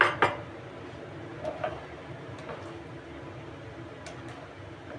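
Two sharp knocks of a cooking utensil against a frying pan, then a slotted spatula stirring thick mushroom cream sauce, with a few faint light ticks over a low steady background.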